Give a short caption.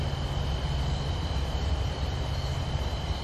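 Insects trilling in a steady, continuous chorus, with a fainter pulsing chirp above it, over a constant low rumble.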